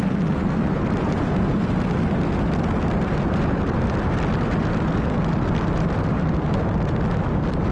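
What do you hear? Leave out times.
BMW K1200R's inline-four engine running at a steady cruising speed, its low drone held nearly constant, under loud wind rush on the microphone.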